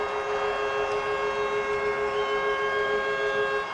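Hockey arena goal horn sounding for a home-team goal: one long, steady, multi-note blast that cuts off just before the end.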